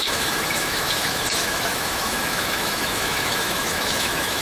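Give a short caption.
Kitchen faucet running steadily into a sink.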